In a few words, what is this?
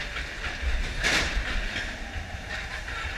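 roller coaster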